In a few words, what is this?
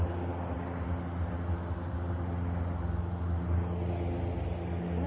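car engine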